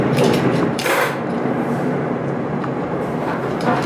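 Kitchen knife trimming fresh beets on a plastic cutting board: a few light clicks and a short scrape about a second in, then quiet kitchen room tone.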